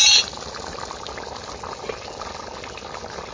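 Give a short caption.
Metal spatula stirring and scraping chicken curry in a steel kadai, with clinks against the pan and the curry bubbling.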